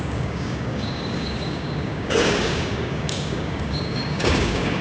Tallinn Linnahall
melting snow, water dropping from ceiling at Linnahall, the more and more abandoned former town hall of Tallinn